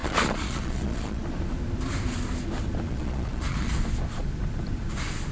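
Wind rumbling on the microphone, with a few faint scrapes of a snow shovel digging into snow.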